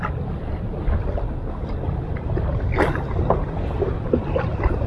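Small inflatable dinghy coming in through shallow water: a low uneven rumble with light water splashes and small knocks, one sharper knock about three seconds in.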